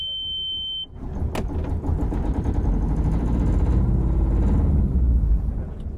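Engine-panel warning buzzer sounding a steady high beep, which stops about a second in as the sailboat's auxiliary engine is cranked and starts; the engine then runs steadily at idle.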